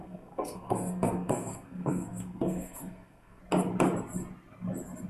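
Pen writing digits on a board: a run of short scratchy strokes a few tenths of a second apart, with a low steady electrical hum underneath.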